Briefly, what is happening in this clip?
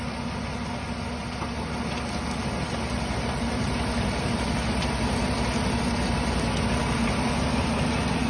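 Volumetric concrete mixer truck running steadily with its engine and hydraulically driven mixing machinery working, as concrete is mixed and discharged down the chute.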